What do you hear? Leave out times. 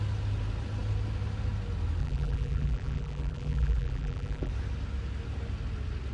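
Off-road vehicle engine running at low revs.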